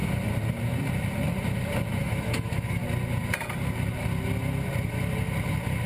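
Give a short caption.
Legend car's Yamaha motorcycle engine idling steadily, heard from inside the cockpit.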